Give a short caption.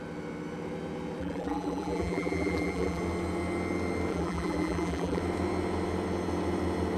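Ankarsrum stand mixer switched on after a few faint clicks.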